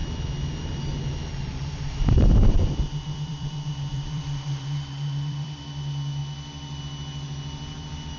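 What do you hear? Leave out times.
Multirotor drone's electric motors and propellers humming steadily in flight, with a thin high whine held above the hum.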